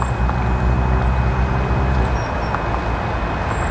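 Outdoor ambience: a steady low rumble, with a faint hum that fades out about two and a half seconds in, and a few faint high chirps.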